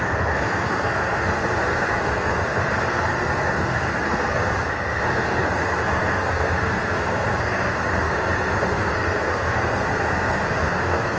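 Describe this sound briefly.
Stream water pouring over a smooth rock chute into a churning pool of white water: a steady, unbroken rush.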